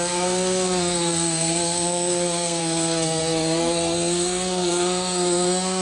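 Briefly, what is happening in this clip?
An air-pressure-driven (pneumatic) motor on a barn gate mechanism running continuously, giving a steady pitched drone that wavers slightly in pitch, with a thin high whine above it.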